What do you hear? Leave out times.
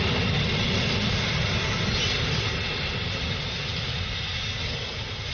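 Covered sliding-wall freight wagons of a paper pulp train rolling past on the rails: a steady rumble of wheels on track that slowly fades as the train goes by.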